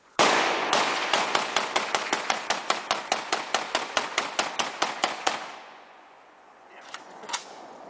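AK-pattern rifle firing a long, rapid string of shots, about five a second for some five seconds, its echo rolling on and fading away after the last shot.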